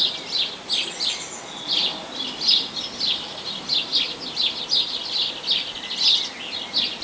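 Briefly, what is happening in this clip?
A small bird chirping over and over.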